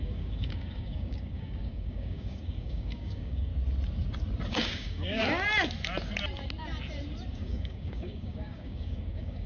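A single sharp crack of a baseball bat striking a pitch about four and a half seconds in, followed by a spectator's shout that rises and falls in pitch. Low outdoor rumble throughout.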